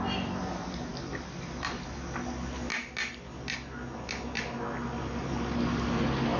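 Steel skimmer ladle clinking against a large aluminium pot of boiling rice, about six sharp taps between two and five seconds in, the loudest about three seconds in, over the steady bubbling of the pot.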